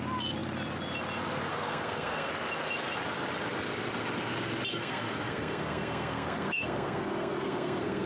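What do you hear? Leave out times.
Motorcycles riding past one after another in a procession, their engines running over steady crowd chatter.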